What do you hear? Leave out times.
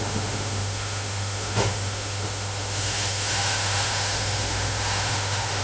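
Two light clinks of a metal spoon against a steel kadhai.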